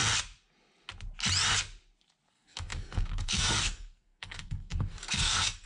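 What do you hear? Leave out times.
Cordless DeWalt impact driver with a socket running in about five short bursts, backing bolts out of a rusty three-jaw lathe chuck.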